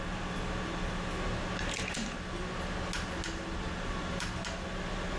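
Click-type torque wrench working the oil pan drain bolt as it is tightened to 35 N·m, giving a few sharp, irregular clicks over a steady low hum.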